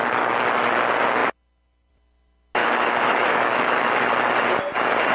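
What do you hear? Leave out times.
Air traffic control radio static: a steady, loud hiss with no voice on the frequency.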